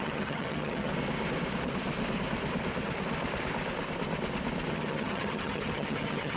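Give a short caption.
Helicopter rotor chop, a steady rapid beat of the blades, as the helicopter works over the trees with a long-line load.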